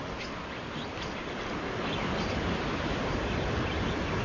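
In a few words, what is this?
ocean waves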